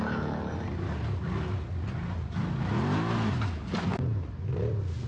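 ATV engine revving up and down in pitch as the quad ploughs through deep water, over a rushing noise of spray.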